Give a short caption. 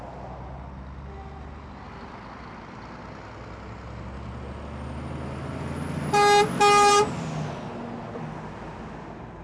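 Heavy Volvo FH trucks with low-loader trailers driving past, their diesel engines running under load and swelling as each one passes.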